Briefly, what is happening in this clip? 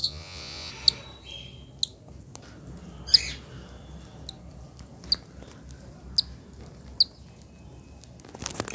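Newly hatched cockatiel chick peeping.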